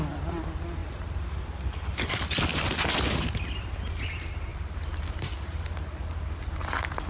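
A bumblebee buzzing briefly at the very start, then faint rustling and handling of chive stems and leaves as a hand grips a chive blossom, with one sharp click about five seconds in.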